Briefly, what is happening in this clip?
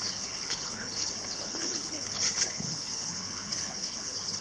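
Steady, high-pitched drone of cicadas in summer heat.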